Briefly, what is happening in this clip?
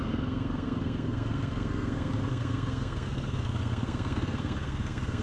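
Enduro dirt bike engine running steadily on a trail ride, its note rising and falling with the throttle.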